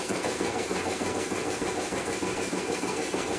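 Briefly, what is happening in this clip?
Kromhout 2H3 marine diesel engine running steadily under way, its exhaust beating fast and even from the stack.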